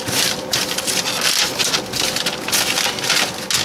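Parchment paper crinkling and asparagus spears rustling as hands toss them on a lined sheet pan, in a string of short, uneven crinkles.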